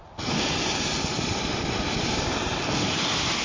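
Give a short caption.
Water poured from a plastic bottle onto hot campfire embers, hissing steadily as it turns to steam: the fire being put out.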